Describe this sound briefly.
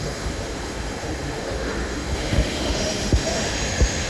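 Tangara double-deck electric multiple unit rolling past on the rails, its wheel and running rumble growing louder as it comes closer.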